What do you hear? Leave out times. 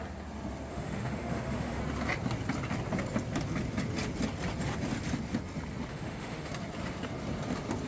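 Volvo EC300EL crawler excavator's diesel engine idling steadily.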